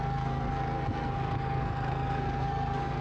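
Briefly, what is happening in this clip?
7.5 hp, 196 cc four-stroke outboard motor running steadily at speed, driving an inflatable boat, with a steady high whine over the engine note.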